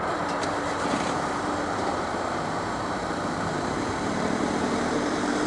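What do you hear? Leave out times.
Road traffic driving over the crossing.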